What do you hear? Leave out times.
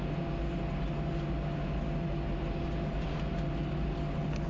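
Steady cabin noise of an Airbus A321 taxiing, heard from a window seat over the wing: jet engines at low thrust with a constant low hum and a faint higher steady tone.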